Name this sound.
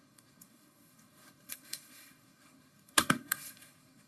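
stapler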